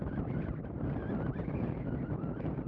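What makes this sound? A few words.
wind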